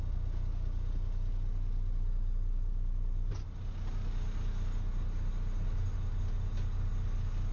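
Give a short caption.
The diesel engine of a 2015 Volvo VNL sleeper-cab truck tractor idling steadily, heard from inside the cab. A few knocks sound over it.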